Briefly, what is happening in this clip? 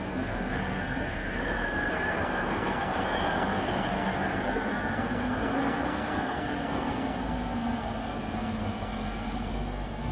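Two coupled DB class 612 diesel multiple units moving off, their diesel engines running under load with rail noise.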